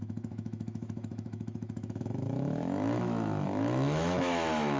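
Motorcycle engine with an SC Project titanium-type aftermarket exhaust, its valve open, idling with a steady beat, then revved once about two seconds in: the pitch climbs for two seconds, peaks and falls back toward idle near the end. Loud and bassy, ear-splitting.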